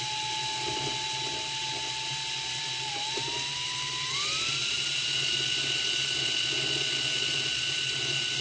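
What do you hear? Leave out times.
Power drill spinning the armature of a Miele MXT 40-66/2 washing machine drive motor.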